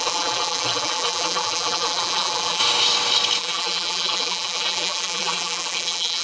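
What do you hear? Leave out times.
Bridgeport milling machine running.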